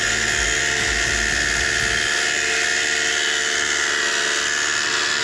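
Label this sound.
rotary hammer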